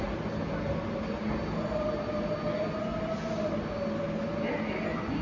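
Kawasaki R188 subway train rolling slowly along the platform: a low rumble with a steady, slightly wavering tone running over it.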